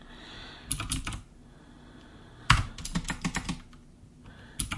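Computer keyboard typing in several short bursts of keystrokes with brief pauses between them.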